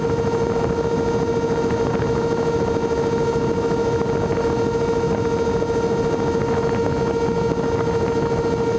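Propeller motors of an RC blimp, heard through its onboard camera, running at a constant speed with a steady whine of one unchanging pitch over a rushing noise.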